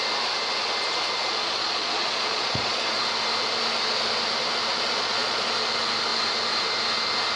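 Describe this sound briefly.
Electric blow dryer running steadily on a Persian cat's coat: a constant airy rush with a thin high whine.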